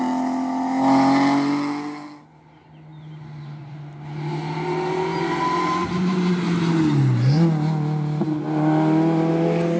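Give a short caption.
Rally cars on a closed asphalt stage, several in turn, each engine revving hard as it approaches and passes. The engine pitch drops sharply and climbs again several times, as at each lift and gear change.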